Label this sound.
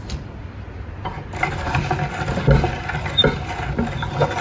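meat grinder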